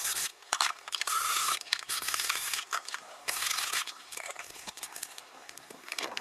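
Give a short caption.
Cordless drill driving screws in a string of short trigger pulls, its motor whine rising and falling with each burst. Later comes a run of light clicks.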